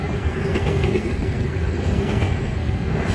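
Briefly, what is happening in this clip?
Double-stack intermodal train's well cars rolling past: a continuous rumble of steel wheels on rail, with scattered clicks and clanks and a steady whine underneath.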